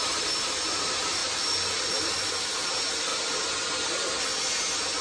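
Table saw running at full speed with a steady high whine while a large plywood panel is fed through the blade.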